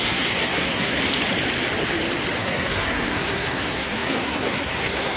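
Steady rushing of a flowing stream.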